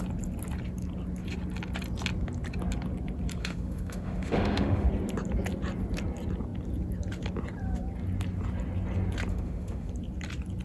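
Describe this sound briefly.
A tortoiseshell cat chewing wet cat food and crunching dry kibble close to the microphone, with many small crunches throughout.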